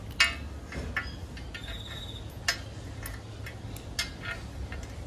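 Scattered light metallic clicks and ticks as bolts are started loosely by hand into a painted alloy radiator guard. The loudest click comes about half a second in.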